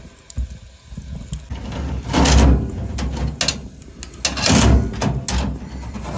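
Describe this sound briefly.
Metal parts of a wood stove being handled.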